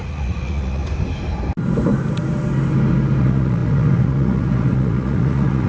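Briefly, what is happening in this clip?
Steady low rumble of a Metrolink commuter train heard from inside a moving coach.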